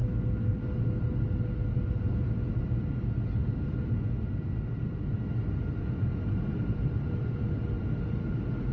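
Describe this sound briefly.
Steady in-flight cabin noise of a Boeing 737-700 heard from a window seat over the wing: a loud low rumble of airflow and the CFM56-7B turbofan engines, with a few steady whining tones on top.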